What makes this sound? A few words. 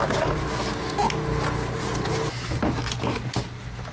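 fuse box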